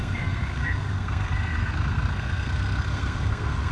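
Tractor engines idling with a steady low rumble, with a few brief high chirps over it.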